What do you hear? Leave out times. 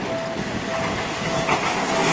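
Seibu 30000-series electric train running past close by and slowing into the station, wheels clattering over the rails.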